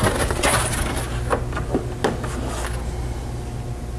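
Scattered soft taps and rustles of hands handling boards and materials on a work table, over a steady low hum.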